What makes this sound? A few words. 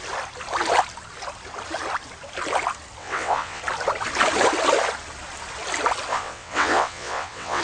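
water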